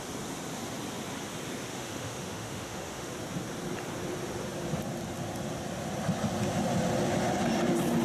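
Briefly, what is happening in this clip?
EF64 electric locomotive hauling a long rake of unpowered 205-series commuter cars past on curved track: steady rumble of steel wheels on rail with clicks over rail joints and a few brief high squeals.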